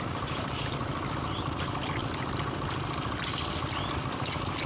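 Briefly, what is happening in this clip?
Small splashes and trickling of shallow muddy water as hands grope through it and the mud beneath, scattered and irregular.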